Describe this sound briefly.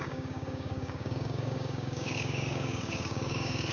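Hydraulic pump of a radio-controlled Cat 336 model excavator running with a steady drone while the boom and bucket work.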